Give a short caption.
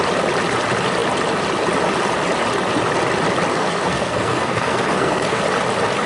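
Creek water rushing over rocks in a small cascade, heard close up as a loud, steady rush.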